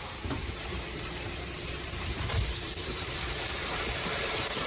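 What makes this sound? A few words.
frying meat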